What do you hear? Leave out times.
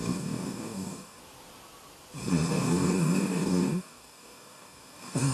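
A person snoring.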